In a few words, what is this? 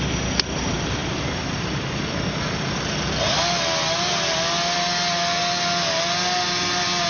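chainsaw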